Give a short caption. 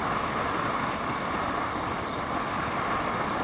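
Car driving, heard from inside the cabin through a dashcam microphone.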